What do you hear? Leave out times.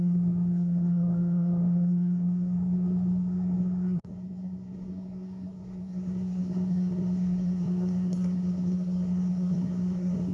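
Crownful air fryer oven running at 400 °F with the rotisserie turning: a steady low hum from its fan and spit motor.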